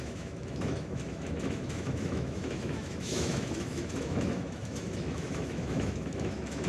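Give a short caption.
Inside a MAZ 105 articulated city bus under way: steady engine and drivetrain drone with road rumble. Short knocks and rattles from the body come through it.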